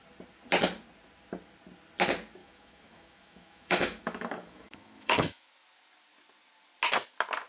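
Pneumatic brad nailer firing, driving brads through wooden moulding strips into a panel: about six sharp shots, spaced one to two seconds apart.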